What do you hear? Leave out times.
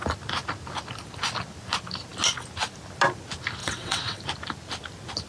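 Close-up eating sounds: chewing and biting a mouthful of salad of boiled egg and sweetcorn, with many short, sharp clicks scattered through it.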